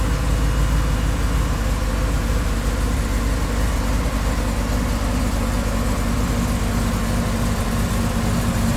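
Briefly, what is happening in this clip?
Cammed Ford F-150 SVT Lightning's supercharged 5.4-litre V8 idling steadily through its aftermarket exhaust, still cold, shortly after a cold start.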